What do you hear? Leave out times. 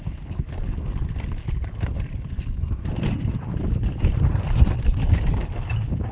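Mountain bike riding fast down a dirt singletrack, heard from a camera on the bike: tyres rumbling over dirt and roots with constant rattling and knocking from the bike, and wind on the microphone.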